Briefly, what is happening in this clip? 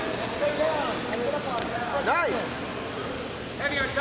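Men shouting instructions and encouragement to wrestlers during a bout, voices overlapping in a gym.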